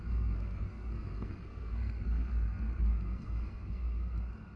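Wind buffeting the microphone of a riding motorcycle, a heavy, uneven low rumble over steady engine and road noise.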